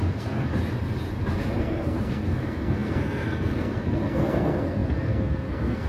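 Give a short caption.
Freight train of tank cars rolling past: a steady rumble of steel wheels on rail.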